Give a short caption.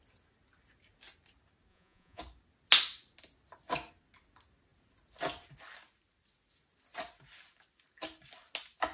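Slime being squished and stretched by hand, giving irregular small clicks and pops.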